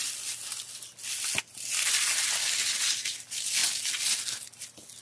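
Tissue paper and a clear plastic bag rustling and crinkling in a run of soft swells as they are handled, with one sharp click a little under one and a half seconds in.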